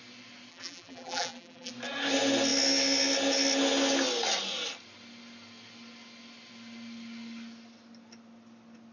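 Wood lathe starting up and running for about two and a half seconds with a hiss as a pencil is held against the spinning wooden blank, then switched off and spinning down with a falling tone. A few clicks come just before it starts, and a faint steady hum sits underneath.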